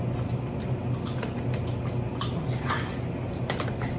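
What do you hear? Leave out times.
Scattered small clicks and cracks of people eating a seafood boil: crab and shellfish shells being cracked and picked apart, with lip smacking.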